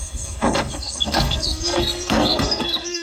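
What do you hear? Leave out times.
Outdoor noise with scattered knocks and a few bird chirps.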